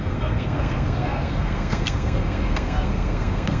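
Steady low rumble of city street noise and wind on the microphone, with a few faint sharp clicks in the second half.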